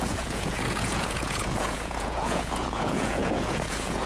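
Steady wind rumble and hiss on the microphone, with faint voices briefly about three seconds in.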